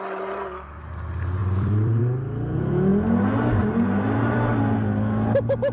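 Turbocharged 2.5-litre five-cylinder RS3 engine in a Golf R under hard acceleration through a straight-through 3-inch exhaust. The revs climb steeply about half a second in, dip briefly at quick dual-clutch gear changes, and hold high. A person laughs near the end.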